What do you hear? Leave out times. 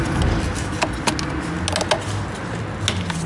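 Sharp metallic clicks and clinks of hand tools and fittings, a dozen or so spread irregularly, as a diesel fuel filter and its mounting are fitted in the engine bay, over a low steady workshop background.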